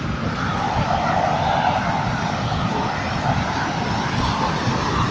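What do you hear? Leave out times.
Surf breaking and washing up the beach, with wind buffeting the microphone as an uneven low rumble.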